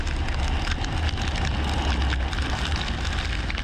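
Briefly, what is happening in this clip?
Leisure (rental) karts racing on a wet track: engine noise under a heavy low rumble and constant crackling.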